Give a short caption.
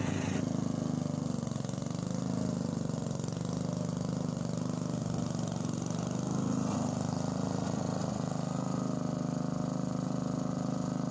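Petrol walk-behind rotary lawn mower's small engine running steadily.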